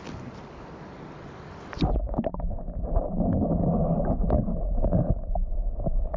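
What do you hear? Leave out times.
Open-air wind and water hiss.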